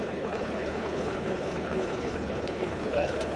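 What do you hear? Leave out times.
Steady murmur of an indoor arena crowd while sprinters wait in the blocks.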